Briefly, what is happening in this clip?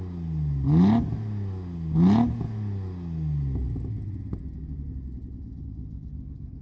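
Datsun 280Z's fuel-injected L28 straight-six idling through glasspack mufflers.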